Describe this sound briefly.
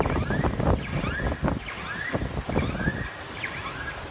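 Floodwater surging and splashing against building walls, with wind buffeting the microphone.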